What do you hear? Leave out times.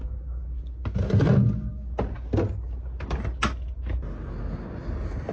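Food and containers being moved around and taken out of a refrigerator: clinks and knocks on the wire shelves and a plastic bag rustling.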